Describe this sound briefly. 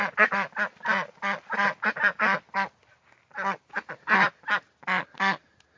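White domestic ducks quacking loudly in long, rapid bouts of repeated quacks.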